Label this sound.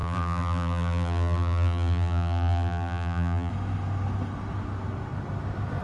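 vehicle engine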